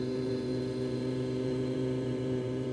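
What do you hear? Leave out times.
Fiat Ducato 2.3's electric in-tank fuel pump running with a faint, steady hum after the ignition is switched on.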